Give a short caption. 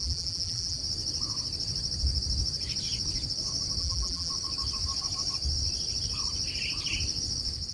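Steady, high-pitched insect trill, cricket-like, running without a break over a low rumble.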